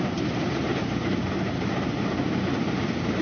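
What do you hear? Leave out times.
Rice combine harvester running steadily, a constant low mechanical drone with no let-up.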